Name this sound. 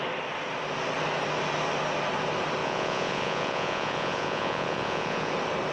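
jet engine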